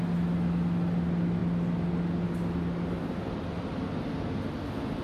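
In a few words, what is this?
machine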